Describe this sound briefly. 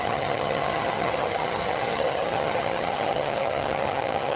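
E3 series 0 and E5 series Shinkansen train pulling out and accelerating past the platform: steady rushing wheel-and-rail noise.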